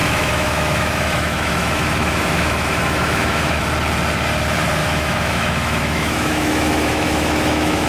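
Engine and propeller of a 1946 Piper J-3 Cub running steadily in level flight, heard from inside the cabin along with the rush of air.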